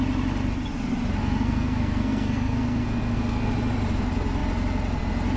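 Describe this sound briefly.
Caterpillar D11N bulldozer's V8 diesel engine running steadily under load while the blade pushes a pile of soil.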